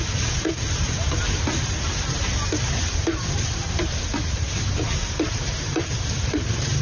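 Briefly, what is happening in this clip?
Metal spatula scraping and clacking against a large flat steel griddle as short noodles are stir-fried, with frying sizzle and a steady low rumble underneath.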